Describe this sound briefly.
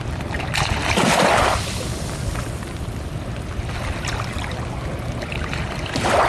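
Small, gentle waves lapping and sloshing at the shoreline: a few short splashes.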